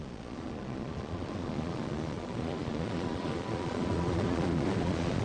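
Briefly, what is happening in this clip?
Ocean surf washing ashore.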